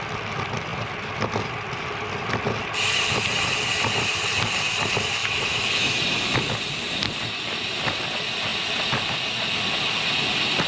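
Steady rush of wind and road noise picked up by a camera on a moving bicycle, with motor traffic under it; a brighter hiss sets in about two and a half seconds in, and the sound cuts out for an instant near the end.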